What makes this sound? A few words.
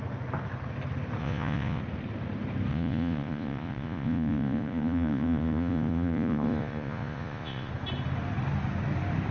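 car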